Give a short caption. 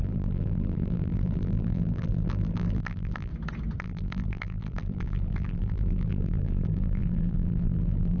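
Cabin noise of a Boeing 737-800 touching down and rolling out on the runway with its spoilers raised: a loud, steady rumble of the CFM56 engines, airflow and wheels.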